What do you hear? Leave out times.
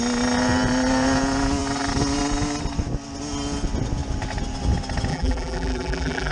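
Motorcycle engines running under throttle, with wind buffeting the helmet microphone.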